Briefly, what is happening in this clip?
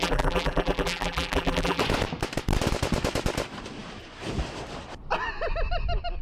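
Browning M2 .50-calibre heavy machine gun firing long automatic bursts, with short breaks between them, at propane and oxygen tanks that burst into fireballs.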